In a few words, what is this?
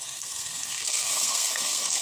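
deep frying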